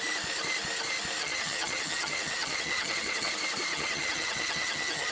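A cordless drill on the flywheel nut cranking the small single-cylinder engine of a 1950s Toro Sportlawn reel mower: a steady drill whine over a rapid run of chuffs from the engine turning over. The engine does not catch and run.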